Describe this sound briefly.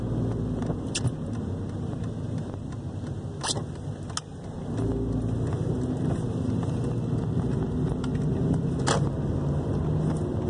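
Car cabin noise while driving.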